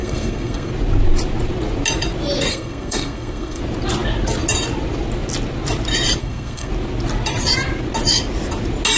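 A metal fork clinking and scraping against a plate as noodles are picked up, in irregular sharp clicks, the loudest near the end, with close-miked chewing between them.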